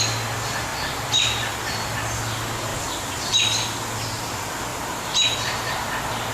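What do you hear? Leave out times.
A bird chirping.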